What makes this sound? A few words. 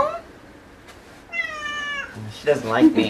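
cat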